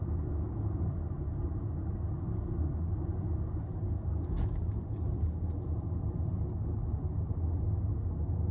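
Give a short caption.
Car road noise heard from inside the cabin while driving: a steady low rumble of engine and tyres on the road.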